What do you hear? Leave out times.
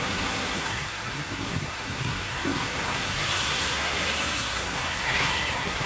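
Motorcycle engine running steadily at low speed, with the general noise of a busy street market behind it.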